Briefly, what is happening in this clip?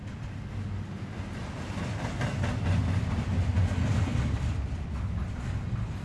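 Norfolk Southern intermodal freight train cars rolling past.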